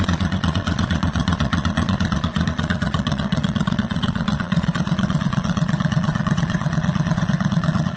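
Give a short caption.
Yamaha DragStar 650's air-cooled V-twin engine idling steadily through its twin chrome exhaust pipes.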